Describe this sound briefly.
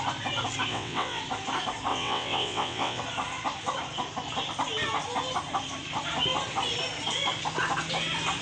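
Domestic chickens clucking, several birds calling over one another in quick repeated clucks.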